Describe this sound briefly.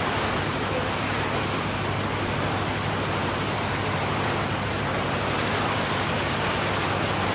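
Heavy rain pouring down and splashing into standing floodwater, a dense, steady hiss.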